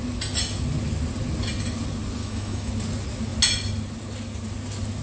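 Metal fork clinking and scraping on a ceramic plate of chicken döner, a few light clinks and one sharp, louder clink about three and a half seconds in, over a steady low hum.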